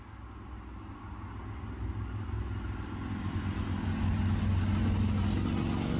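A loud motorcycle approaching, its engine growing steadily louder.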